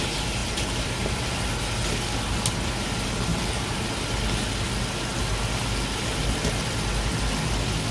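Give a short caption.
Steady hiss of running water.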